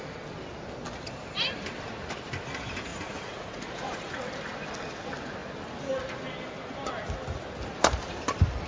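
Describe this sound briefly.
A long badminton doubles rally: repeated sharp cracks of rackets striking the shuttlecock.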